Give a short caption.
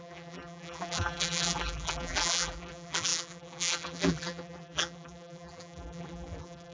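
Chopsticks mixing wide kalguksu noodles through thick black bean sauce in a large bowl.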